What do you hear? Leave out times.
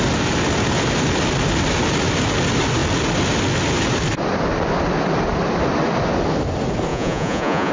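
Rushing water of a mountain creek and small waterfall: a steady, loud hiss.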